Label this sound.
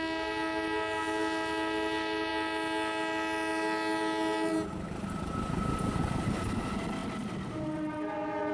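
train horn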